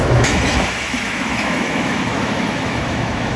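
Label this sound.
traffic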